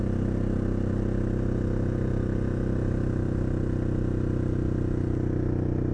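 Can-Am Outlander XMR 1000 ATV's V-twin engine running at steady, unchanging revs while riding, the machine in limp mode.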